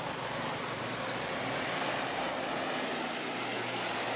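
Cab-over truck's engine running and its tyres on the road as it approaches and passes close by, a steady hum under road noise that grows louder in the first two seconds.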